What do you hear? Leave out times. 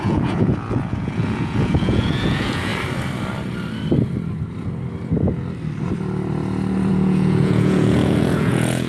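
Small motorcycle engines revving and passing as riders hold wheelies, the engine note rising and falling in pitch.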